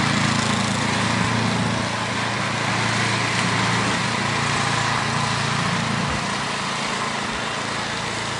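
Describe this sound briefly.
An engine running steadily.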